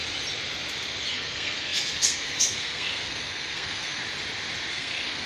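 Steady rush of water from a waterfall and the shallow stream running over stones below it, with a few short sharp ticks about one and a half to two and a half seconds in.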